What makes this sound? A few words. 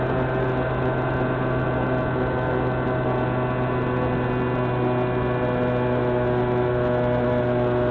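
model plane motor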